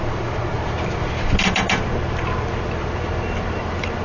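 Someone chewing a Nashville hot chicken wing: quiet eating sounds, with a short cluster of three crackly clicks about one and a half seconds in, over a low steady hum.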